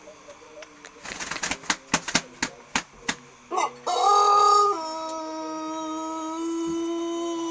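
Pelung rooster beating its wings in a quick run of sharp flaps, then crowing: the call rises, comes out loud, then drops about four and a half seconds in to a long, steady, low held note, the drawn-out crow this breed is kept for.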